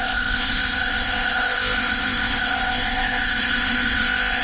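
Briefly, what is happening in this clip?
Tornador air-powered cleaning gun running on compressed air.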